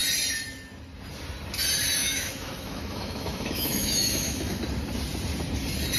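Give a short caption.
Freight cars of a long Norfolk Southern manifest train rolling past, with a continuous low rumble of steel wheels on rail.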